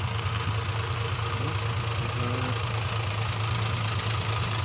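A Fuso Fighter truck's diesel engine running steadily at low speed, a constant low drone.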